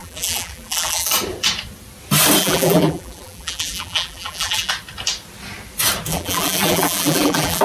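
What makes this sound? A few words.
cordless drill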